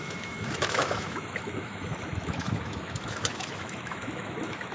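Water splashing and sloshing in a shallow basin as hands move through it and lift koi. The louder splashes come about a second in and again around three and a half seconds.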